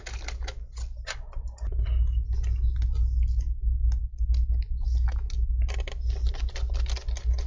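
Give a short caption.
Small clicks and rustling of nitrile-gloved hands handling ribbon cables, connectors and the plastic chassis inside an opened laptop.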